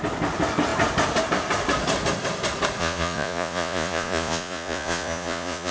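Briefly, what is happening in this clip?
Plasser diesel track maintenance machine running along the rails, its wheels clicking over the rail joints in a quick, even rhythm over a steady rumble, growing fainter as it moves away.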